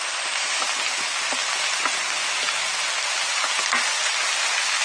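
Mussels, tomatoes and greens sizzling steadily in a hot wok. A few light ticks and one sharp click come about four seconds in.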